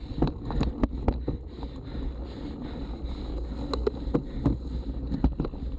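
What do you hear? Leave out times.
Mountain bike riding a rough forest dirt trail, heard from a bike-mounted action camera: a deep rumble with a constant stream of rattles and knocks from the bike and tyres over roots and ground, and wind on the microphone.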